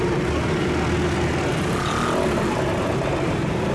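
Engines of a pack of motor scooters running steadily at low speed as they ride slowly past.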